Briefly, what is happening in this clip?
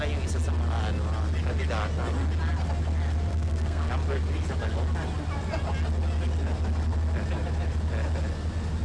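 Steady, loud low drone of a passenger ferry's engine heard from inside the cabin, with voices talking over it.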